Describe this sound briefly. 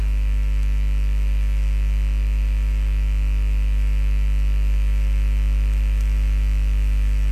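Steady low electrical hum, with faint steady higher tones above it.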